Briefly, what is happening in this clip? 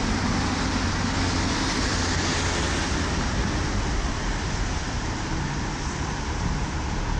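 Vehicles passing on a wet bridge roadway.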